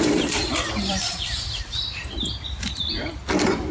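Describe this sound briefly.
Dry ornamental grass stalks rustling as they are cut and pulled with hand hedge shears, in several bursts.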